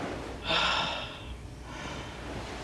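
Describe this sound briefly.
A man's heavy, gasping breaths.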